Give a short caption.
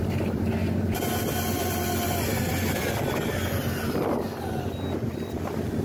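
A fishing boat's engine hums steadily under wind buffeting the microphone and the wash of a rough sea.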